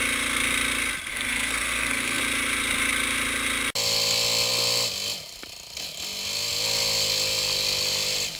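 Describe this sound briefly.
ATV engine being ridden, revving up and down as the throttle is worked, its note repeatedly rising and falling.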